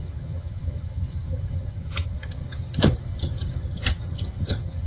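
A few faint, crisp clicks of scissors snipping wig lace at the hairline, the lace stiffened with the spray applied to it; the sharpest snip comes right at the start.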